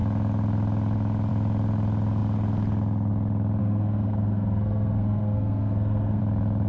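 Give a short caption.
2001 Harley-Davidson Road King's Twin Cam 88 V-twin engine running at steady revs, its pitch holding level.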